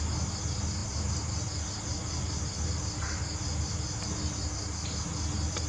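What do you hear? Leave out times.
Steady, high-pitched pulsing trill of insects such as crickets, over a low hum.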